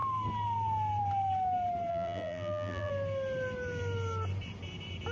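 Emergency siren wailing. Its high tone slides slowly down in pitch for nearly five seconds, breaks off, and then starts rising again near the end, over a low steady hum.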